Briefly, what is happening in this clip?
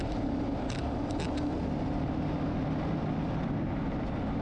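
Motorcycle being ridden along a road: a steady rush of engine and road noise that does not let up.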